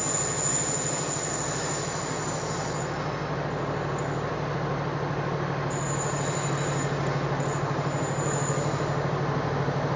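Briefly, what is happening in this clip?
GE Class 70 diesel locomotive labouring up a steep bank at the head of a heavy loaded ballast train, a steady engine drone growing louder as it nears.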